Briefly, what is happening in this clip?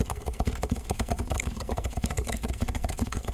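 Fast typing on a Mark65 65% mechanical keyboard with Krytox 205g0-lubed Silent Alpaca V2 silent linear switches and HyperX Pudding keycaps.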